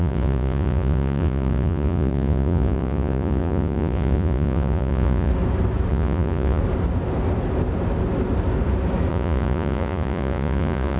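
Jet engine noise of a Boeing 737-500 climbing out after takeoff: a steady, loud, low rumble from its CFM56 turbofans, with a faint tone rising slightly near the end.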